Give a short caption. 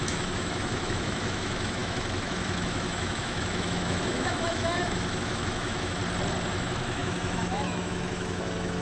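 Steady low drone of engines idling, an even hum that holds without change, with scattered distant voices over it.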